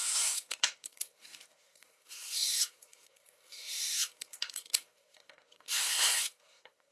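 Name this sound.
cordless drill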